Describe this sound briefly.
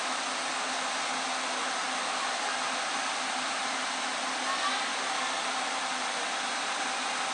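WAG-9 electric locomotive's air compressor running.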